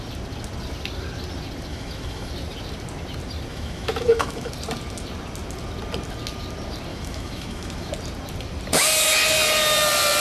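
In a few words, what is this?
air polisher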